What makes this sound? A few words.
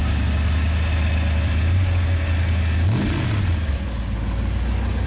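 car engine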